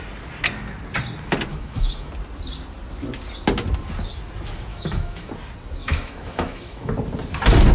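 A house's storm door and front door being opened and pushed shut, with latch clicks, knocks and footsteps. A door thuds shut near the end, the loudest sound.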